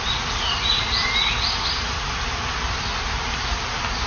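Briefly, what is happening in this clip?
Steady hiss of falling rain.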